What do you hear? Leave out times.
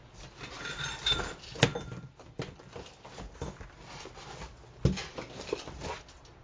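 Metal parts of a Schwinn Meridian tricycle clinking and knocking and cardboard packaging rustling as the tricycle is unpacked and handled.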